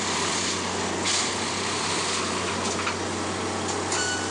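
Plasser & Theurer Unimat 08-475 4S track tamping machine running steadily: its diesel engine and hydraulics hum loudly, with a brief hiss about a second in and a few short clicks near the end.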